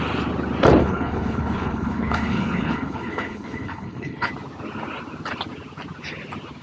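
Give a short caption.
A car engine running steadily.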